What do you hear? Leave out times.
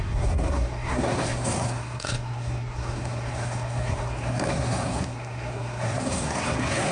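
Loose gravel crunching and rattling in irregular bursts under the tyres of a 1:10 scale RC crawler creeping along in low gear, over a low steady hum.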